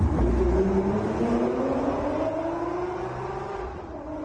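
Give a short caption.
Lamborghini Aventador SVJ Roadster's naturally aspirated V12 under hard acceleration in a tunnel.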